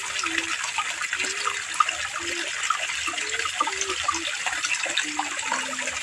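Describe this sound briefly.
Irrigation-channel water pouring into a pool, a steady splashing rush.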